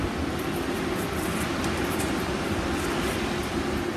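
Steady low hum and hiss of background noise, with no clear single event.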